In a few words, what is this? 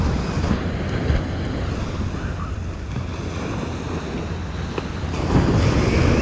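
wind and surf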